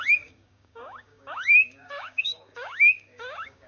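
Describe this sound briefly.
Guinea pig wheeking.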